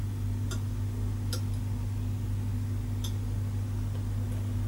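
Steady low hum with three faint, sharp ticks at uneven intervals, from a network video recorder and its internal hard drive booting up after power-on.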